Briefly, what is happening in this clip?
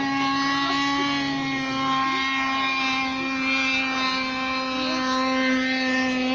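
High-pitched engine whine from a radio-controlled L-39 Albatros model jet's methanol-fuelled ducted fan in flight, held at a steady pitch.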